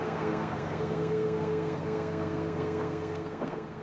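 Diesel engine of a Caterpillar earthmover running steadily at a constant pitch, easing slightly near the end.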